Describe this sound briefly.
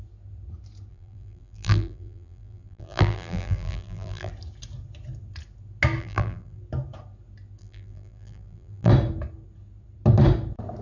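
A ladle knocking and scraping against a stainless steel pot of fish curry: about eight sharp knocks at irregular intervals.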